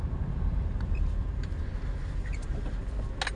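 The 1987 Acura Legend's 2.5-litre V6 running at low revs, heard from inside the cabin as a steady low rumble, with a few light clicks, the sharpest about three seconds in. Its idle has been dropping since a coolant flush, which the owner puts down to water getting into the distributor cap.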